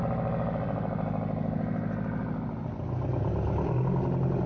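Semi-truck diesel engine running, its pitch easing down about two seconds in. From about three seconds, a louder, steady engine note takes over.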